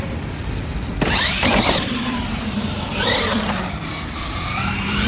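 Losi LMT Gravedigger RC monster truck running on concrete: its brushless electric motor whines up and down in pitch with the throttle over the steady rush of tyres. It gets louder about a second in.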